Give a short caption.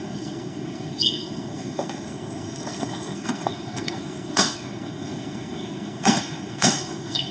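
Sharp plastic clicks as a stubborn trunk-trim push clip is worked at by hand and with a plastic pry tool.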